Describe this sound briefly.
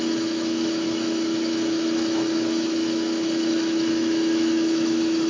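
Electric motor and pump of an FCLCOD diesel fuel filter cart running steadily, pumping fuel through the coalescing filters: a constant hum with a high hiss over it.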